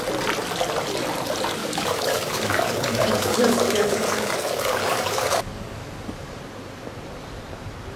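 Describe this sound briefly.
Water pouring and splashing steadily from a fountain, with voices and a laugh in the background.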